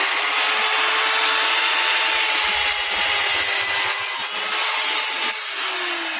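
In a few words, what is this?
mitre saw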